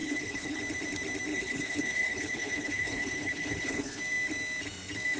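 RepRap-style 3D printer printing, its stepper motors giving a steady high whine over a fluttering lower buzz as the print head makes short, quick moves.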